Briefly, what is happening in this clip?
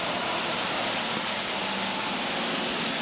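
Pure stock race cars running at speed around a short oval track, many engines blending into one steady, loud drone.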